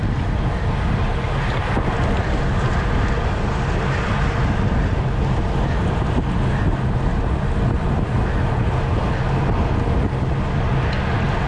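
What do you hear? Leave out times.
Steady, loud wind noise on the microphone of a camera riding along at racing speed in a bicycle criterium.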